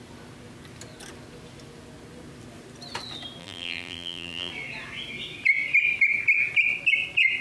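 Male green leafbird (cucak ijo) singing. After a quiet start, a soft warbling phrase comes about two and a half seconds in. Near the end it breaks into a loud run of sharp repeated chirps, about four a second.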